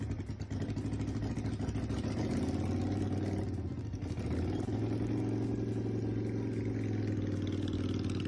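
Yamaha XV535 bobber's air-cooled V-twin running close by with a deep, pulsing beat, getting a little louder about two and a half seconds in and then holding steady.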